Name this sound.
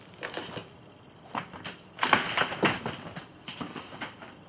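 plastic pool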